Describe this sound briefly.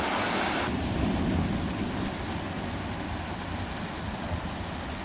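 Ocean surf breaking and washing over a volcanic rock shore, a steady rushing noise with wind buffeting the microphone.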